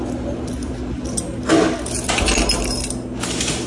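A bunch of keys jangling: a sharp clink a little under two seconds in, then a run of lighter metallic clinks for over a second.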